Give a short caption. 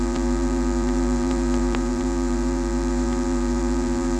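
Steady electrical mains hum with a buzzy stack of overtones, slowly getting a little louder, with a few faint clicks.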